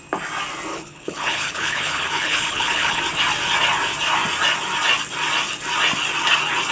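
Mysore pak batter of gram flour, sugar syrup and hot oil sizzling and bubbling in a kadai while a wooden spatula stirs and scrapes through it, with a couple of short lulls early on and near the end.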